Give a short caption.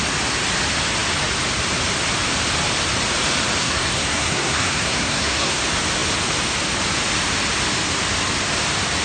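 The Rain Vortex, Jewel Changi Airport's indoor waterfall, pouring steadily from the roof into its pool as an even, unbroken hiss of falling water.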